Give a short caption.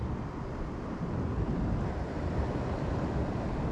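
Sea waves washing against rocks, with steady wind noise on the microphone.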